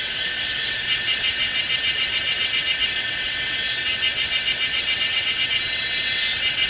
水牆, 桃米里 Puli Township - in the woods
in the woods, Cicada sounds, Far from the river sound
Zoom H2n MS+XY